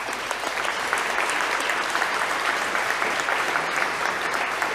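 Audience applauding: dense, steady clapping of many hands that breaks out at the start and holds at an even level.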